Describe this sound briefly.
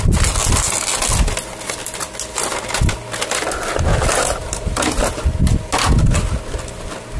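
Thin clear plastic blister tray crackling and clicking irregularly as a toy action figure and its plastic parts are pried out and handled.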